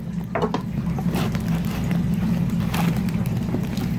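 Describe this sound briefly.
A cardboard shipping box being handled and opened by hand: scattered rustling and scraping of cardboard and packing tape.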